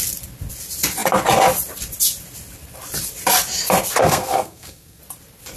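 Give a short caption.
Chef's knife cutting on a wooden cutting board: irregular strikes as meat is sliced.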